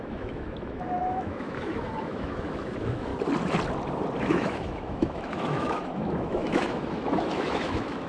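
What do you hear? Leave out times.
Rushing water of a shallow, rocky river rapid, growing louder as the pontoon boat is hauled up into it.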